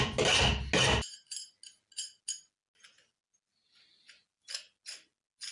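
Flat hand file stroking across a steel part held in a bench vise: four loud rasping strokes at about two a second, then only faint short scrapes and ticks.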